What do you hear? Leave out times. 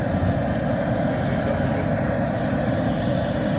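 A steady, unbroken roar with a constant hum running through it, like a machine or burner running without change.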